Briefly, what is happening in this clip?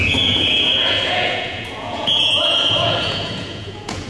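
Dodgeballs thudding and bouncing on a hardwood gym floor, echoing in the hall, with players' voices calling out.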